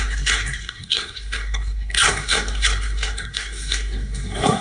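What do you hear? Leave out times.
A dog crunching and chewing dry, uncooked instant ramen noodles in quick runs of sharp crunches, with two short pauses.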